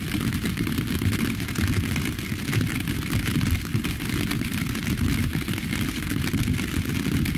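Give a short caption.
Steady rain, heard as a dense, irregular patter of individual drops ticking on a hard surface.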